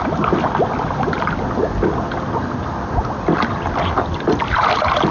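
Hot tub water sloshing and lapping with small splashes, stirred by a person ducked under the surface.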